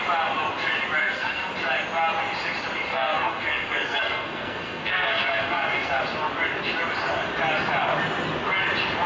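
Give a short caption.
A Metro-North commuter train moving out along the platform.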